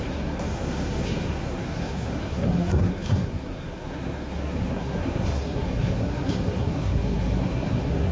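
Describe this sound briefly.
Inside a NABI 416.15 transit bus.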